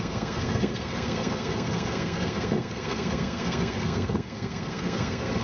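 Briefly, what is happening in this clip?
Inboard engine of a 1982 Pearson 323 sailboat running steadily as the boat motors along under power, a continuous low engine noise with a few brief small dips in level.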